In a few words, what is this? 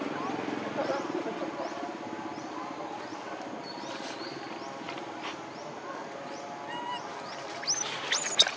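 leaf rustling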